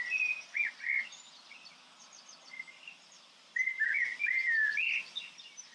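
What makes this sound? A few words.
songbird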